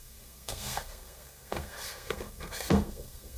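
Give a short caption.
Cardboard product boxes handled and set down on a table by knit-gloved hands: a few soft knocks and rubs.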